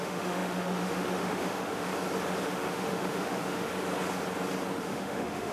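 Motorboat engine running steadily at speed, a constant hum over the rush of the churning wake and wind. Near the end the sound cuts off abruptly and gives way to quieter wind buffeting the microphone.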